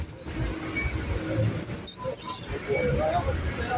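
Town street traffic: vehicle engines running at low speed, with people's voices in the background.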